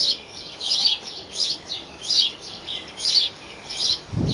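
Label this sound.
bird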